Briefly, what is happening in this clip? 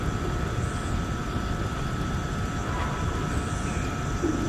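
Steady background noise of the recording: a low rumble with hiss and a couple of faint steady hum tones, with no distinct events.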